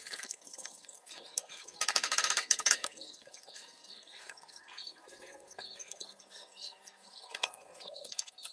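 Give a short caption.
Small clicks and knocks of hands and a hand tool working a motorcycle's rubber footpeg on its metal bracket.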